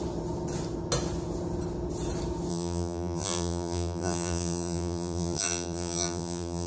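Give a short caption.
Light clinks of utensils and hands against ceramic bowls while squid rings are dipped in beaten egg and rolled in panko crumbs.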